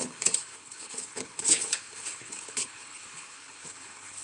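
A few sharp clicks and rattles in the first two seconds as a container of dried oregano is handled over the pan, over the steady low sizzle of tuna steaks frying in olive oil.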